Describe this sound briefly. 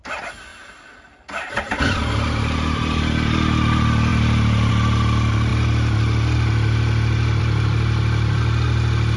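Triumph Tiger 1050 Sport's 1050 cc inline three-cylinder engine being started.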